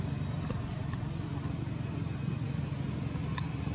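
A steady low engine rumble, like a motor vehicle running.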